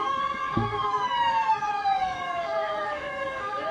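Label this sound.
siren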